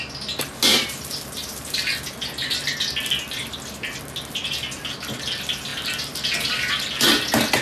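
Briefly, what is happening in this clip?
Chicken pieces deep-frying in hot oil in a wok over a gas wok burner.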